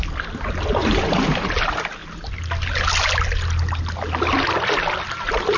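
Kayak paddle strokes: the blade dipping and pulling through the water with splashing and dripping, a stroke about every two to three seconds.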